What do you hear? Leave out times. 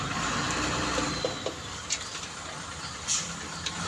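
Engine and vehicle noise that swells and fades over the span.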